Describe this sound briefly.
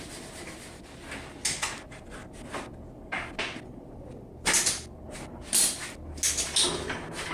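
Scattered clicks and knocks of tools and small objects being handled on workbenches, over a steady low hum of room tone.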